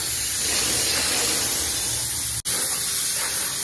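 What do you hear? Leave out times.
Handheld steam-cleaner gun jetting steam in a steady high hiss, broken by a few brief gaps.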